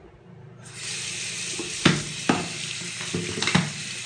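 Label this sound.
water tap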